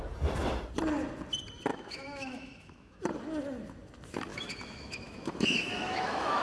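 Tennis rally on a hard court: racket strikes on the ball about once a second, with shoe squeaks and a player's grunt between shots. After the last strike, about five and a half seconds in, crowd noise swells.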